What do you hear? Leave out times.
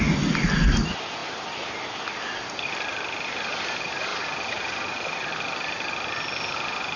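Insects calling.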